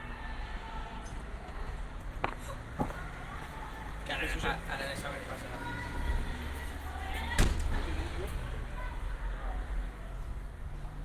Cuenca, Cuenca, España - #SoundwalkingCuenca 2015-11-20 Soundwalk through the Fine Arts Faculty, Cuenca, Spain
A soundwalk through the Fine Arts Faculty building, Cuenca, Spain.
Luhd binaural microphones -> Sony PCM-D100